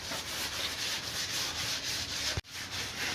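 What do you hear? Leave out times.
Sanding: a steady rasping in quick, regular strokes.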